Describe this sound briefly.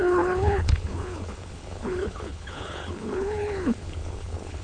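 Mother cat purring steadily while nursing her six-day-old kittens.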